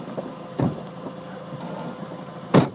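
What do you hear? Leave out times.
A car engine idling steadily, with several clicks and knocks at the car's door.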